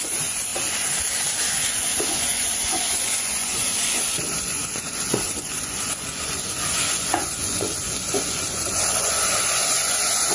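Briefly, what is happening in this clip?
Chopped tomatoes sizzling in hot oil and spices in a stainless steel saucepan while a spatula stirs.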